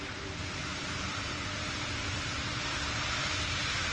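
Union Pacific Big Boy 4014 steam locomotive moving off slowly, steam hissing from its open cylinder cocks over a low rumble, the hiss getting louder.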